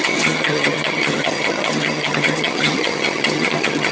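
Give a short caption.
Locomotive cab noise.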